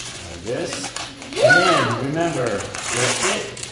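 Voices in a small room, with the rubbing and squeaking of a latex modelling balloon being twisted into a balloon animal.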